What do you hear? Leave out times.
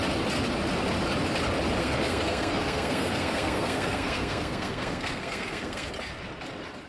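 Shay geared steam locomotive's steam whistle blowing four blasts, long, long, short, long, the pattern of a grade-crossing signal.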